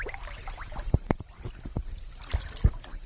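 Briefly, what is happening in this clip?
Pool water splashing and sloshing around a swimming West Highland White Terrier, heard close at the water's surface.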